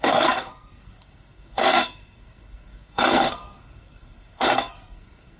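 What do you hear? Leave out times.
Toy pirate coins dropped one at a time into a bucket.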